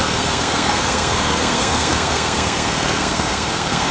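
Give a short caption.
Motorcycle engine running steadily, with a steady rushing noise over it.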